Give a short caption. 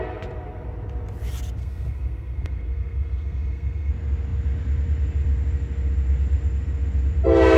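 Norfolk Southern diesel locomotive air horn blowing the long, long, short, long grade-crossing signal, over the steady low rumble of the approaching diesel engines.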